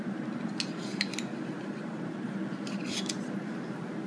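A few faint, short clicks about a second in and a small cluster of them near the end, over a low steady hum.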